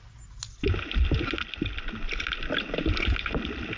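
Savage Gear Super Cast Egi squid jig jerked underwater, its internal weight knocking inside the body: a string of sharp knocks, irregular and roughly two a second, starting about a second in over a rushing underwater water noise. The knocking is the lure's 'knock knock system', a pulse meant to draw squid.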